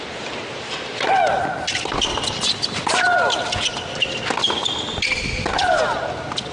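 Tennis rally with sharp racket-on-ball strikes. On three of the shots, about two seconds apart, comes Maria Sharapova's long shriek, falling in pitch.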